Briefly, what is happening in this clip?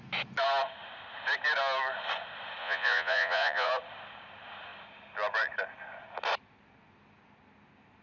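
EMD GP38-2 diesel locomotive's 16-cylinder two-stroke engine running with a steady drone as it moves, its wheels clicking over rail joints, the clicks coming faster and faster as it picks up speed.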